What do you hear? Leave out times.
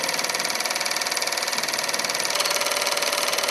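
Steady whirring of a small machine running.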